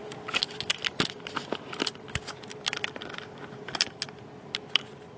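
Irregular small clicks and taps of a camera being handled and set in place, over a faint steady hum.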